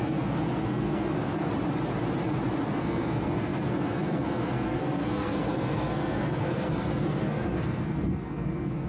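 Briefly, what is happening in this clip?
MTR M-Train standing at the platform with a steady electrical hum.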